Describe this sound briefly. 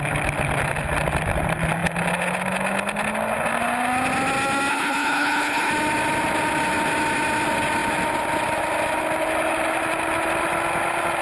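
On-board sound of a Suzuki GSX-R750 sport bike's inline-four engine at high revs under a steady rush of wind.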